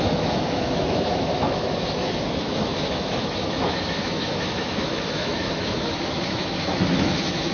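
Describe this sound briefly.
Steady hiss and rumble of cooking on high gas flames, several large steel karahis of desi chicken boiling and sizzling hard.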